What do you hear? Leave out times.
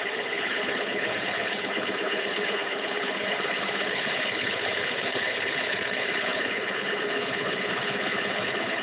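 Drill press running as a 13 mm brad point bit bores a shallow ferrule hole into a laminated hardwood guitar body.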